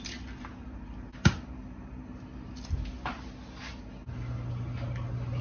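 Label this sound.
egg cracking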